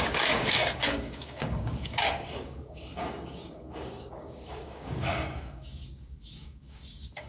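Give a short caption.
Edible-nest swiftlets chattering and clicking in dense runs.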